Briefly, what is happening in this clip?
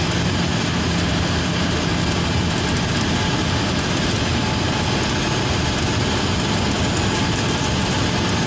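Mercedes-Benz Citaro C2 LE Ü city bus with its OM 936 hLA turbocharged six-cylinder diesel idling steadily while the bus stands still, with a few faint high ticks.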